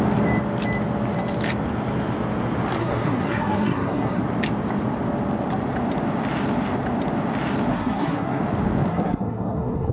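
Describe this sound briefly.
Steady rushing road and traffic noise with a faint low hum and a few faint clicks.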